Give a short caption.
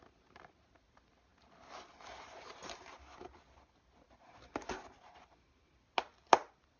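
Sheets of EVA floor-mat foam being handled, flexed and pressed against each other and the cutting mat: irregular rubbing and scuffing.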